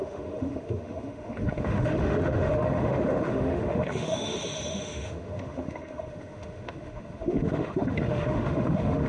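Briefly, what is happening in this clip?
A scuba diver breathing through a regulator underwater.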